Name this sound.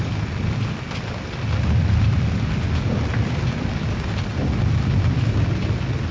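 thunderstorm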